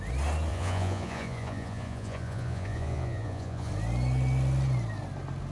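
Jeep Cherokee XJ engine revving up and easing off in several pushes as the Jeep crawls over rocks, with a higher whine rising and falling along with the revs.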